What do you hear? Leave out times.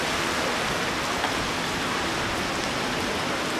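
Heavy typhoon rain falling steadily as an even hiss.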